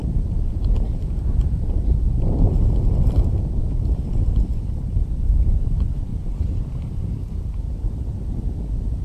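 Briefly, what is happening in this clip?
Wind buffeting the microphone.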